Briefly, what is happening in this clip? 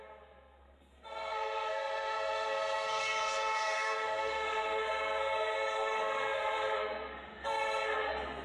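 Diesel freight locomotive's air horn sounding for a grade crossing.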